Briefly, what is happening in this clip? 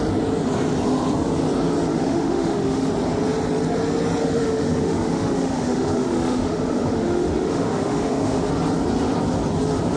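A pack of 305 winged sprint cars racing on a dirt oval, their small-block V8 engines running loud and continuous, the pitch wavering up and down as cars pass and circle the track.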